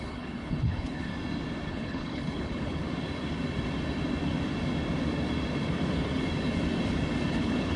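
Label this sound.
train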